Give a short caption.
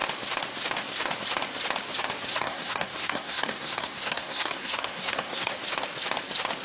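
Carton folder-gluer machine running at production speed, a fast, even mechanical clatter of repeated knocks as 6-bottle carrier blanks are fed through its belts and nick breaker.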